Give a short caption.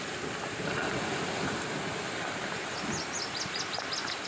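Campfire being doused with water.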